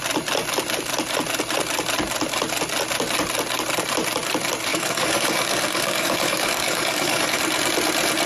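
Singer 306W swing-needle sewing machine running, stitching a cam-driven decorative zigzag pattern through cloth as its needle bar swings side to side. A steady, rapid ticking of the stitch mechanism that grows slightly louder.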